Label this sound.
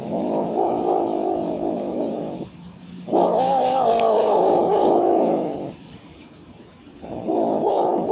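cat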